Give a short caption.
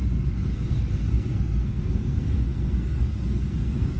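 Steady low rumble of a Boeing 737 airliner in flight, heard from inside the passenger cabin: engine and airflow noise during the descent, with a faint high-pitched whine above it.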